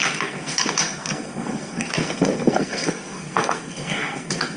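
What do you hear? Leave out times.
Hand tools working on a Yamaha YZ85 dirt bike's rear wheel and swingarm.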